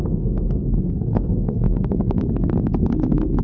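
Low, steady rumble of a SpaceX Falcon 9 first stage's nine Merlin engines in ascent, laced with rapid sharp crackling that grows denser near the end.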